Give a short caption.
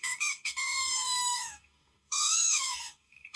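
A cocker spaniel chewing a rubber chicken squeaky toy, which gives short, pitched squeals that mostly fall in pitch. They come in three spells of rapid squeaks with quiet gaps between them.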